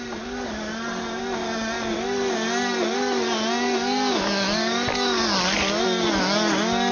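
Gas-powered string trimmer running, its engine pitch dipping and recovering about twice a second, growing steadily louder.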